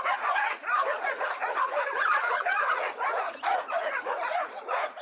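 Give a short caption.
Several dogs barking, yipping and whining all at once in a steady, unbroken din.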